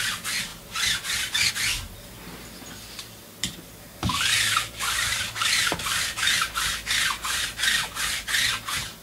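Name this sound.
rubbing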